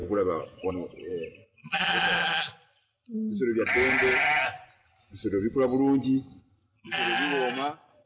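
Sheep bleating three times, at about two, four and seven seconds, between stretches of a man talking.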